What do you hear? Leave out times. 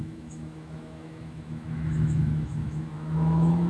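Motorcycle engine heard out of sight: its pitch climbs under acceleration.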